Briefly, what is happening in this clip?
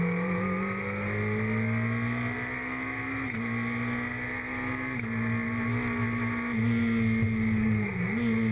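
Renault Clio R3 rally car's four-cylinder engine heard from inside the cockpit under load.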